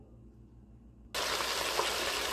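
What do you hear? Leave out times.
Seasoned fish pieces in a deep-fryer basket frying in hot oil.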